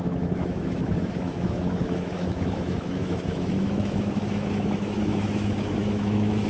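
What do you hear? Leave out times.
Small motorboat's engine running steadily under way, with a constant low hum.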